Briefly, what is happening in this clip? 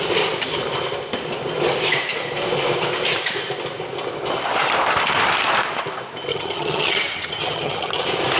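A sheet of plastic paint protection film being handled against a wet truck bumper.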